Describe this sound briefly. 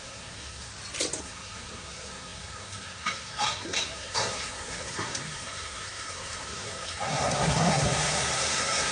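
Kitchen work sounds.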